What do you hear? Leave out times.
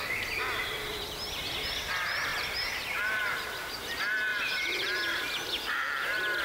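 A large flock of crows cawing, many harsh calls overlapping in a continuous chorus.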